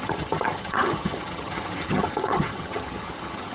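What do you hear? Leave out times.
A spoon stirring beef bone broth in a clay pot.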